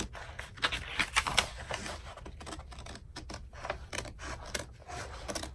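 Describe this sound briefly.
Scissors cutting through a printed paper sewing pattern: irregular snips, with the paper sheet rustling as it is turned and lifted.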